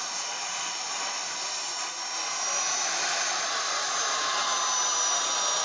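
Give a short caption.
RC T-33 model's jet turbine running on the ground.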